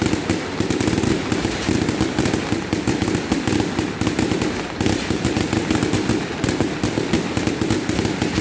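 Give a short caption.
Continuous barrage of aerial fireworks.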